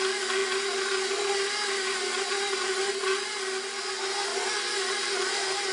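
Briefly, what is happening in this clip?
Professional 6 bowl-lift stand mixer running with a steady whir as its dough hook turns a shaggy dough that has not yet come together into a ball.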